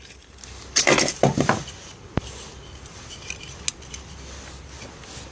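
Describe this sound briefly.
Plastic detector housing and pliers handled while the unit is taken apart: scattered sharp clicks and knocks with rubbing and rustling between.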